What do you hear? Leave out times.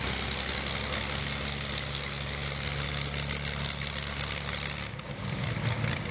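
Avro Lancaster bomber's four Merlin V12 piston engines running, with propeller wash hissing, as the aircraft taxis on grass.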